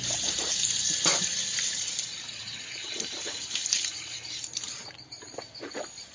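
Water running from an outdoor wall tap as a man rinses his mouth out under it. The flow stops about five seconds in, leaving crickets chirping.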